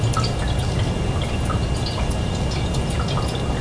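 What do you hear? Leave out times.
Water from a tiered metal lily-pad fountain spilling and dripping from bowl to bowl into the basins below, a steady patter of small splashes over a steady low rumble.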